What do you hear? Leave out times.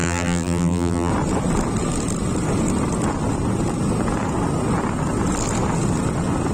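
Motorcycle engine running steadily while riding, mixed with wind noise on the microphone.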